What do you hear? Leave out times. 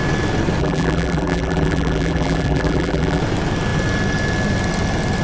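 Helicopter cabin noise in level flight: the steady drone of the rotor and engine heard from inside, with a thin high whine over it.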